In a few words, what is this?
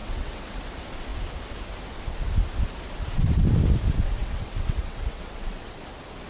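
insects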